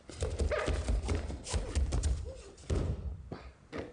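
Bare feet thudding and shuffling on martial-arts mats as an aikido partner is moved and thrown into a breakfall, with a run of heavy thuds between about one and three seconds in and a short vocal grunt early on.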